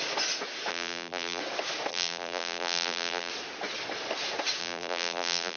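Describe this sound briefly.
Empty bogie tank wagons rolling past at speed. Their wheels clatter over the rail joints and junction pointwork in a rapid, uneven clickety-clack that never lets up.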